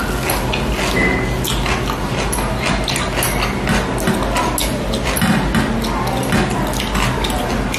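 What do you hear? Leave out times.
Fingers mixing rice with fish curry on a steel plate, with irregular sharp clicks and soft squishing, over a steady low hum.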